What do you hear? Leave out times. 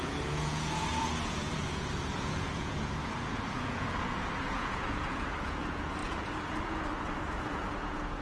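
Road traffic going by: a steady wash of vehicle and tyre noise with low rumble and a passing engine note.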